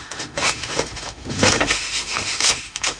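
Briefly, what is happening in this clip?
Paper banknotes being counted by hand.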